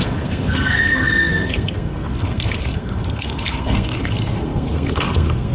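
Coconut milk poured from a plastic jug into a plastic basin of marinated fish pieces, trickling and splashing as a hand mixes it through the fish, over a steady low background rumble.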